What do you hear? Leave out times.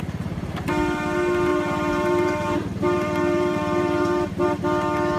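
Miniature ride-on locomotive's engine running with a fast, steady putter while its horn sounds a two-note chord in a long, long, short, long pattern. That is the standard grade-crossing signal, sounded on approach to a crossing.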